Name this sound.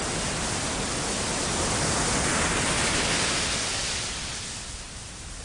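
noise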